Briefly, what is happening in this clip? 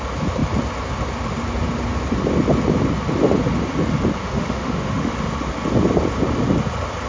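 JNR DE10 diesel-hydraulic locomotive's V12 diesel engine idling with a steady low hum.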